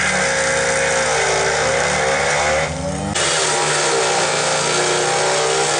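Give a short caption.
Truxor DM 5000's engine driving its hydraulic wood chipper. The engine pitch dips and recovers several times as branches are fed in, with stretches of loud shredding noise from the rotor.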